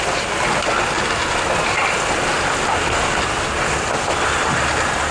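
A small brush scrubbing a motorcycle drive chain, with scattered light clicks and rattles from the chain links.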